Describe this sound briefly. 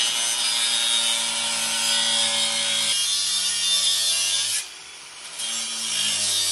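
Makita angle grinder cutting through a steel exhaust pipe just behind its bolt flange, a loud steady whine with a rasping edge that shifts in pitch as the disc bites.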